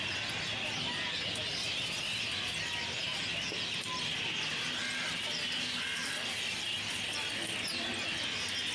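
Birds chirping in the background while mint stems are cut with scissors among rustling leaves. There is a sharp click about three and a half seconds in and a louder short rustle near the end.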